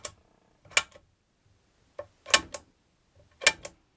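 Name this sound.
gear shift drum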